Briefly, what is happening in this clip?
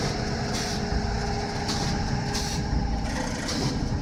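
Vertical bag-packing machine running.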